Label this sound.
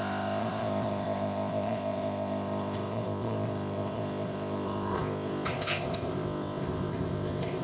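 air compressor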